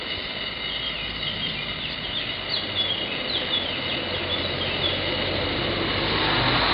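Outdoor ambience: a run of quick, high bird chirps through the middle over a steady high-pitched whine, with the noise of a passing vehicle swelling near the end.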